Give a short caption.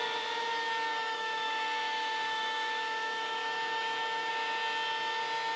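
Benchtop thickness planer running steadily, its motor giving a constant whine over a rushing noise as boards are fed through.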